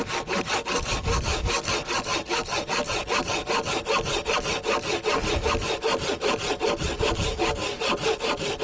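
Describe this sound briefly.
Silky Gomboy folding Japanese pull saw cutting through a log by hand in quick, steady strokes.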